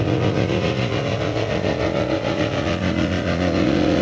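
Gasoline pickup truck engine running under heavy load as the truck drags a weight-transfer pulling sled, its pitch holding fairly steady throughout.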